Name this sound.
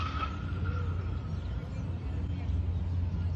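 baseball bat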